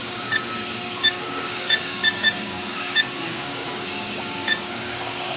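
Keypad of a Haas CNC control beeping as keys are pressed: about eight short, high beeps at irregular intervals, over a steady low hum.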